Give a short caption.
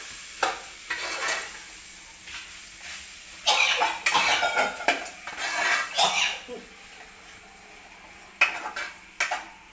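Metal spoon stirring and scraping potatoes in an aluminium pot on a gas stove, with irregular clinks against the pot, in bursts separated by quieter stretches of faint sizzling.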